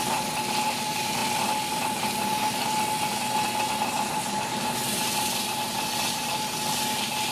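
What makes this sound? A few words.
lathe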